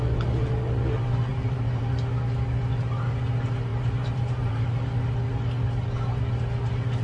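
Steady low motor or fan hum, with a few faint clicks of a metal ladle against the pan as soup and vegetables are stirred.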